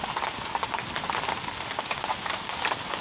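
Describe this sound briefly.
Steady rain falling with a constant hiss, mixed with many sharp, irregular ticks and pops from drops landing close by and a crackling wood campfire.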